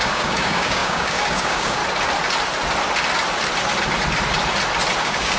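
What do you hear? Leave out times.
Heavy rain falling steadily on a corrugated roof and running off its edge in streams.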